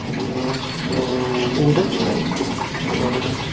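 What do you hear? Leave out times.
Bamboo spit creaking and squeaking in its supports as a whole suckling pig is turned by hand over charcoal: a wavering, reedy tone like an off-key oboe.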